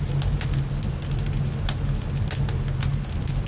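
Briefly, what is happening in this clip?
Wood fire crackling with irregular sharp pops over a low rumble.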